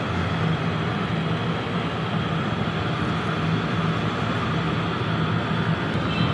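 Steady whirring hum with a low drone under an even rush of noise, unchanging throughout.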